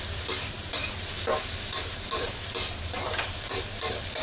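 Metal spatula scraping and knocking against a wok about two to three times a second, stir-frying crispy pork belly over a steady sizzle of hot oil.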